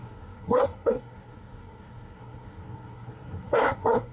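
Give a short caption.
Rat terrier barking in its sleep while dreaming: about eight short barks in three quick runs, with silence between.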